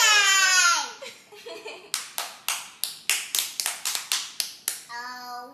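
A child's high voice exclaiming with a downward glide in pitch, then a quick run of hand claps, about four a second, for about three seconds. A short child's vocal sound comes near the end.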